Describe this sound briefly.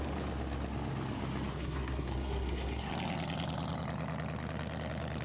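Low, steady engine rumble of a chopped 1950s custom car cruising slowly by.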